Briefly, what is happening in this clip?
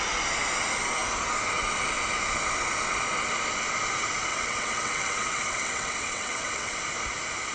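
A gas flame heating the steel hisses steadily.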